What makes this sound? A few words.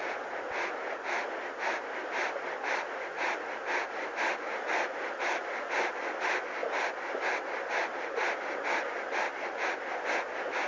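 lion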